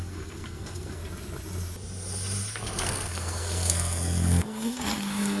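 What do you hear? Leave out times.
Bowler Defender rally car's 2.0-litre turbocharged four-cylinder petrol engine running hard on a dirt stage, with rushing tyre and dirt noise.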